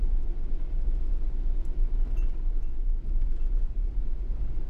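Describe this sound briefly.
Steady low rumble of a camper van's engine and tyres on a wet road, heard from inside the cabin while driving along.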